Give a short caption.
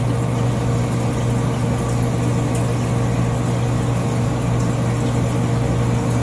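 Aquarium filter pump running steadily: a constant low hum with the wash of moving water over it.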